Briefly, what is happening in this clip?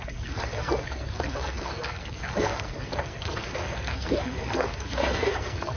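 Small lake waves lapping over the wet wooden planks of a dock, a continuous run of small, irregular splashes and trickles as the water washes up and drains back.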